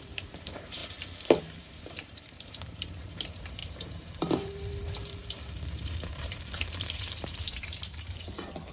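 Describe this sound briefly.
Cooking sounds: a metal spoon stirring and scraping in a steel vessel, with four sharp ringing taps of the spoon against the metal spread through the stretch.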